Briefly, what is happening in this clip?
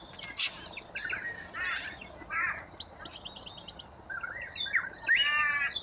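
A feeding flock of corellas calling.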